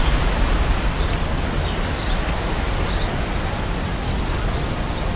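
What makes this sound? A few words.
sea ambience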